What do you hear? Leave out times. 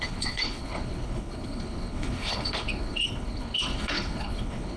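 Scattered light metal clinks and taps of motorcycle parts and hand tools being handled while the swingarm is being fitted, irregular and sharp, with small clusters of quick ticks.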